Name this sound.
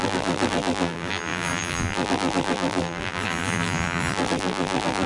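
machine gun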